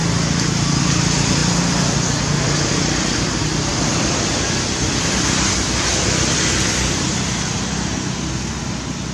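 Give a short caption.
Steady outdoor background noise: a low hum under an even hiss, like distant traffic or a motor, with faint thin high tones drifting in and out.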